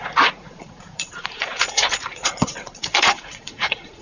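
A dog playing fetch close by, with a short sharp sound about half a second in, then a quick run of high-pitched jangling and rattling bursts through the middle.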